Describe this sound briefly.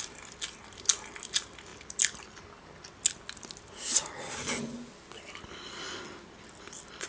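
Close-miked mouth sounds of someone eating sauce-coated fried chicken.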